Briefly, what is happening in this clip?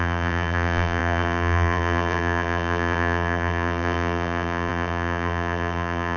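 A 36V 250W brushless geared front hub motor spins a 20-inch wheel with no load. It makes a steady whine, held at its limited top speed of about 13 mph.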